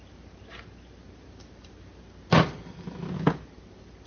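A metal serving spoon knocks sharply once against kitchen dishware, followed by softer scraping and a clink about a second later, as food is scooped out for a layered casserole.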